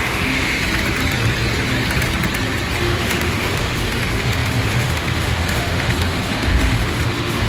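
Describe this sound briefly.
HO-scale model freight train rolling past on the layout track: a faint, steady rush of small metal wheels on the rails with a low rumble beneath.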